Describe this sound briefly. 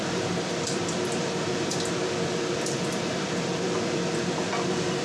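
Wooden spatula scraping thick tomato-and-onion sauce out of a frying pan into a ceramic pot: soft squelching of the sauce with a few light taps of the spatula on the pan, over a steady background hum.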